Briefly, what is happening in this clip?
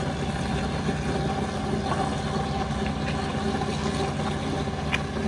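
A steady low mechanical hum made of several constant tones, with a few faint clicks from the cardboard box and foil-wrapped cheese portions being handled.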